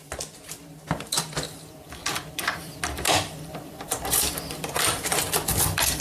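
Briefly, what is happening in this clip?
Metal clicks and clatter of locking pliers (mole grips) being handled and clamped onto a brass euro cylinder lock in a door.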